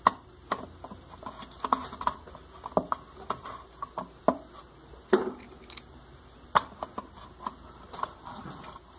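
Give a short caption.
Irregular light clicks and knocks of kitchen utensils and dishes being handled during food preparation.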